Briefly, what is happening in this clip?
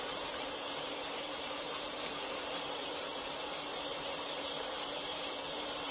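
Power Probe butane soldering iron hissing steadily as it heats a flux-coated copper wire splice, with a faint steady high whine over the hiss.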